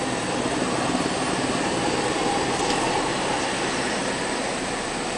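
GX216 drum wood chipper, driven by a large electric motor, running with a steady, even mechanical noise.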